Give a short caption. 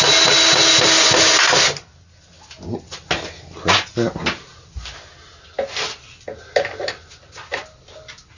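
Cordless drill driving deck screws into the wooden legs of a hive stand. It starts with a few short bursts.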